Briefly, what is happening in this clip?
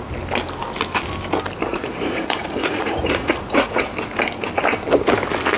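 A person chewing a bite of beef brisket slider with barbecue sauce, pickles and coleslaw, close to the microphone: a run of soft, wet mouth clicks and smacks, irregular and unhurried.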